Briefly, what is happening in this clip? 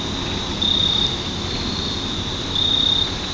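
Insects, likely crickets, trilling.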